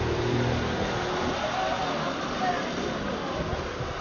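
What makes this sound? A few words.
vehicle engine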